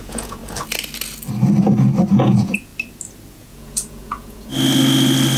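Lemon half squeezed and twisted on a glass citrus juicer: wet squishing and crunching with light clicks, loudest about one and a half seconds in. Near the end a steady tone holds for about a second and a half.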